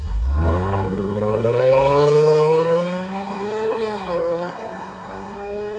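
Range Rover Velar accelerating away with its CGW valved mid and rear exhaust open. The exhaust note climbs in pitch, dips at a gear change about four seconds in, then climbs again.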